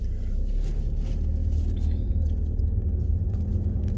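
Car being driven, heard from inside the cabin: a steady low rumble of engine and road noise.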